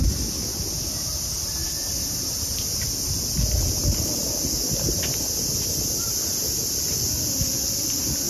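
A chorus of cicadas makes a steady high-pitched drone throughout. Irregular low thumps and rumble run underneath, with the loudest thump just after the start.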